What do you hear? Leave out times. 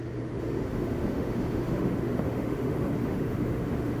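Steady white noise, low and rushing.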